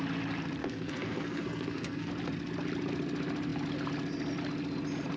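Small outboard motor on an inflatable dinghy running steadily at low speed, with water swishing along the hull. It cuts off abruptly near the end.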